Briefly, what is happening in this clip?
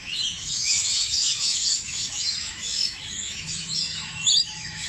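Many birds chirping and calling together, a dense overlapping chorus.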